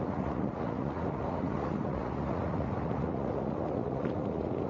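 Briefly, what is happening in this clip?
Steady rumble and hiss of a vehicle being driven, road and wind noise holding an even level, with a few faint clicks.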